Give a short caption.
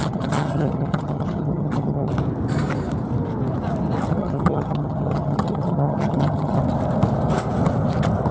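Many voices chattering and calling across outdoor basketball courts, a steady blur of players with no single voice standing out. Through it come scattered sharp knocks and scuffs of basketballs bouncing and sneakers moving on the asphalt.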